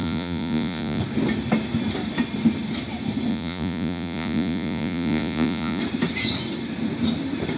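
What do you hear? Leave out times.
LHB passenger coaches rolling past on their bogies: a steady wheel-on-rail rumble with scattered clicks over the rail joints.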